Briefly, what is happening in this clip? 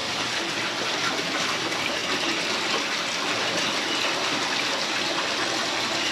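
Running water trickling steadily.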